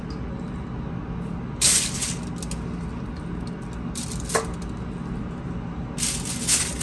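Aluminium foil crinkling three times in short bursts as raw chicken drumsticks are set down on a foil-lined baking sheet, over a steady low hum.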